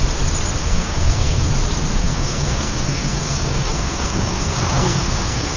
Le Cluzel Bas, Saint-Bonnet-le-Chastel, France - LE CLUZEL AU MATIN NATURE BIRDS
A quiet morning in le Cluzel, Auvergne, in august. MIX pre 6 ii HMBO 603 stereo cardioid
Auvergne-Rhône-Alpes, France métropolitaine, France, 15 August 2021, 08:37